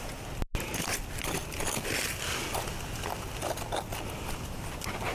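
Small metal hand digging tool scraping and prying through gravelly soil, with irregular crunching scrapes and small stones grating against the blade.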